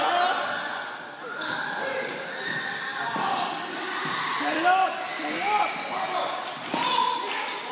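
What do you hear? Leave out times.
Basketball being dribbled and bouncing on a hardwood gym floor during play, with players and coaches calling out, all echoing in a large hall.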